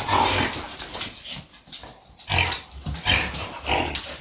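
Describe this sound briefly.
Dogs licking out empty stainless-steel food bowls after eating, an irregular run of laps, bowl clinks and scuffs.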